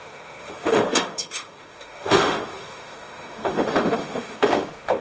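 Rear lid of a pickup truck canopy being unlatched, lifted by hand and propped on a stick: a few sharp latch clicks and a series of clunks and rattles, the loudest about two seconds in.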